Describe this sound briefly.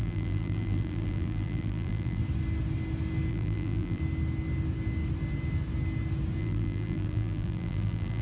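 Cabin noise of a Boeing 747 climbing after takeoff: a steady deep rumble from its GE jet engines and airflow.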